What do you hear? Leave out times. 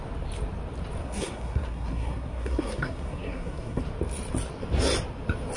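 Soft eating sounds: fingers mixing rice on a plate and quiet chewing.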